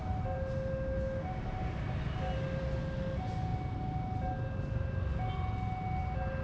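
Railway level-crossing warning alarm sounding its repeating two-tone signal, a low tone and a higher tone alternating, each held about a second. Underneath is the steady rumble of a train running past.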